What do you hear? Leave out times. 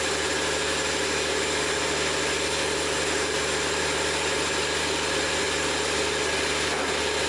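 Steady hissing machine noise.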